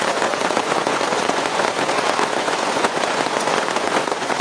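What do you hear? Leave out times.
Steady rain falling on forest leaves, an even hiss that holds throughout.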